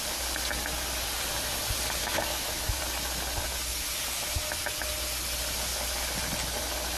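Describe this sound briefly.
High-output gas wok burner running with a steady hiss and low rumble while noodles sizzle in the wok, with repeated clinks and scrapes of a metal ladle and spatula against the pan.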